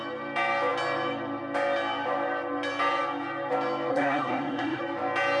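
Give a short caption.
Several church bells ringing together in a full peal from the bell tower.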